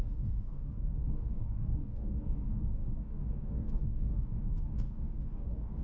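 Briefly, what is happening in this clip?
Steady low rumble of a car driving, heard from inside the cabin: tyre and road noise with the engine underneath, plus a few faint ticks and knocks.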